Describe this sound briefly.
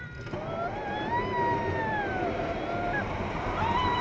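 Roller coaster ride: a steady rumble and rush of wind and track noise.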